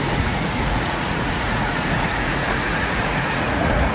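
Steady rushing noise of a pack of road racing bicycles riding close past: tyres on asphalt and the whir of the bikes, with no break in it.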